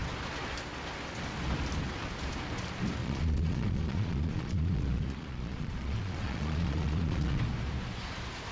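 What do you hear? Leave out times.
Steady rain falling.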